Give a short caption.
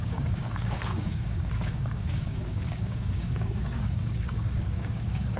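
Outdoor ambience: a steady high-pitched whine over a low steady rumble, with a few faint scattered rustles and clicks.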